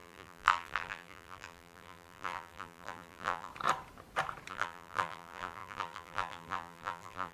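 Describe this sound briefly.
Small irregular clicks, taps and crinkles of a plastic grease tube being handled and squeezed as white grease is applied to an RC car's metal gears.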